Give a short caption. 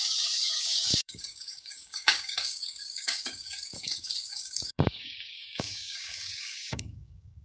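Shredded boiled chicken sizzling as it fries in oil and spice sauce in a non-stick frying pan: a steady high hiss that stops and restarts abruptly a few times.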